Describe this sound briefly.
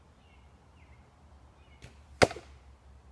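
The faint snap of a Browning Explorer vintage recurve bow being shot far off.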